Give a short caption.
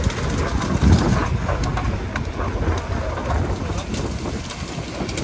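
Tracked excavator at work, its engine running under load, with a dense crackling and clattering as it pushes through rock and brush.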